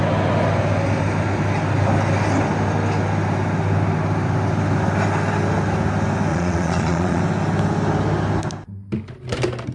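Large mining haul truck's diesel engine running steadily with a low drone as the loaded truck drives along a dirt haul road. The drone stops abruptly about eight and a half seconds in, followed by a few clicks of plastic toys being handled.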